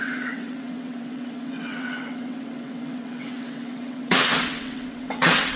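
Dumbbells clanking twice near the end, about a second apart, during dumbbell reps, over a steady low hum.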